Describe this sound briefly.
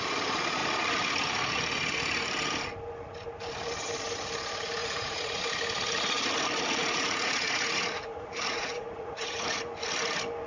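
A lathe gouge cuts into a spinning wooden blank, making a continuous scraping hiss as shavings peel off.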